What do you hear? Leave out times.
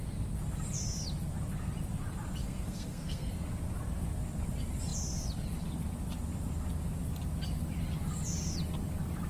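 Tropical forest ambience.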